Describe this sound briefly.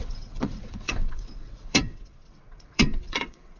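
Metal clunks and clicks of a van bench seat's metal feet being set down and pushed into the floor rails.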